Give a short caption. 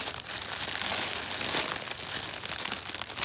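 Thin plastic shopping bag and the plastic wrappers of packaged pastries crinkling and rustling irregularly as a hand rummages through them.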